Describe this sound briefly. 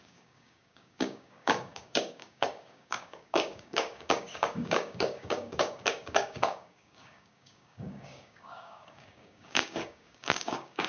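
White homemade slime being squished and kneaded by hand, giving off quick sharp crackling pops and clicks.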